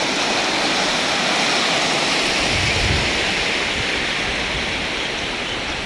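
Steady rush of a fast-flowing, swollen river running over rocks, slowly fading toward the end, with a brief low bump about two and a half seconds in.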